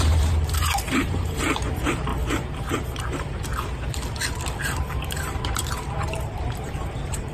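Mouth-close crunching and chewing of a thin Lay's potato chip: crisp crackling crunches come thick at first and thin out after about three seconds into quieter chewing.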